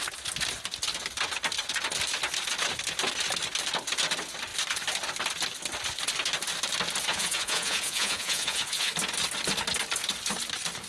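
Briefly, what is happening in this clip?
Hailstones pelting a car's roof and windshield, heard from inside the car: a dense, fast clatter of countless small hits.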